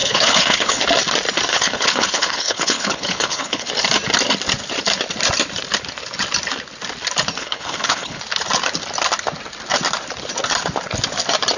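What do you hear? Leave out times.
Draft horse walking on a dirt woodland track while dragging a log: a dense run of clip-clopping, clinking harness and gear, and scraping and crackling from the load, growing fainter as the horse moves away.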